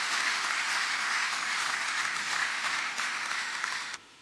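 A seated audience applauding with many hands clapping together; the applause cuts off suddenly about four seconds in.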